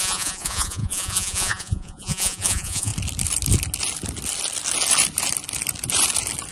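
Clear plastic wrapping on a toy train crinkling as the toy is handled, with a few dull knocks in the middle.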